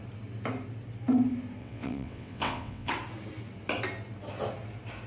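Wooden spatula knocking and scraping against a nonstick frying pan while stirring beef in gravy: a series of separate knocks over a steady low hum. Near the end a glass pan lid is set down on the pan with a clink.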